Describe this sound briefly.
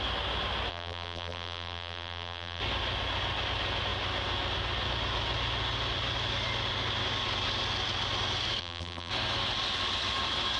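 Diesel locomotives of an approaching freight train, heard through a webcam feed played back on a computer.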